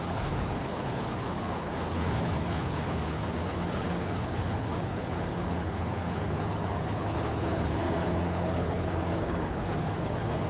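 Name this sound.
ambient noise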